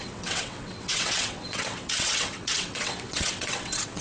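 Camera shutters clicking in short, irregular bursts, several in quick succession, as press photographers take pictures.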